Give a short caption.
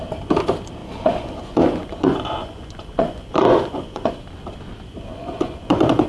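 Scattered knocks, clicks and rubbing as hands work a synchronous timing belt onto a pulley on a lawn mower's deck.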